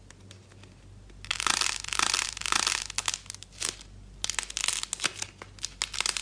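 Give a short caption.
A soft clay-and-slime figure squeezed and torn apart by hand, crackling and crinkling.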